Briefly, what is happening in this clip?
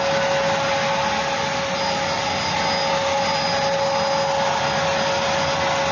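Prolux X8 Elite backpack vacuum cleaner running steadily: a continuous motor whine over a rushing hiss of airflow. Two brief low thumps come late on.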